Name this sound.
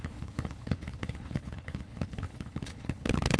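motorcycle exhaust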